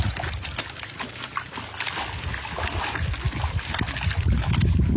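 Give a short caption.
Irregular sloshing and splashing of muddy water, with many short wet slaps.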